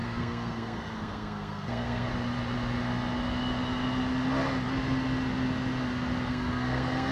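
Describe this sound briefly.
KTM Duke 390's single-cylinder engine under way, accelerating through the gears: the engine note climbs, drops back at each upshift, and climbs again several times. Wind and road noise rush steadily underneath.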